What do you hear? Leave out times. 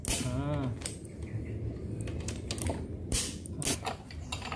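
A handful of sharp metallic clicks and clinks, spaced irregularly, as a socket wrench is worked on the bolts of a Toyota Avanza 1.3 engine block during crankshaft and piston assembly.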